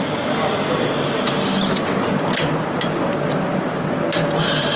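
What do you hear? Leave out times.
Electric nutrunner on a torque arm driving bolts into an engine: a few sharp clicks.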